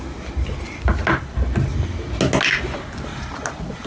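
Plastic Play-Doh toy pieces clicking and knocking on a tabletop as they are handled: one sharp click about a second in and a quick cluster of clicks around two and a half seconds.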